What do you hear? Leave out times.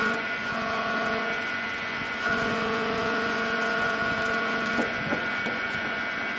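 Machinery on a rail transfer cart humming.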